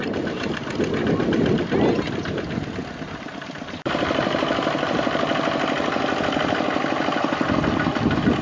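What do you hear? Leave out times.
Single-cylinder diesel engine of a Kubota ZT155 two-wheel walking tractor running steadily while it hauls a trailer.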